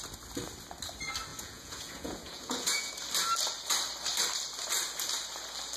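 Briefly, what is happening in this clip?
Puppies about six weeks old scrambling and nursing on their mother dog, with newspaper crinkling, paws scuffling and occasional small squeaks.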